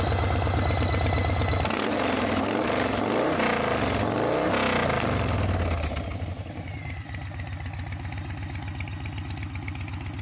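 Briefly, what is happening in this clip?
Yamaha Raider's 1854 cc air-cooled V-twin running through a Freedom Sharp Curve Radius 2.5-inch aftermarket exhaust.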